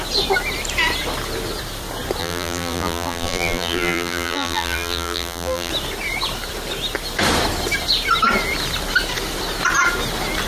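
Free-range chickens and helmeted guineafowl clucking and calling in scattered short calls, with a louder cluster of calls about nine and a half seconds in. A single sharp knock sounds a little before that.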